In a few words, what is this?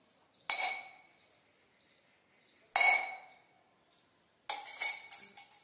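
spoon and glass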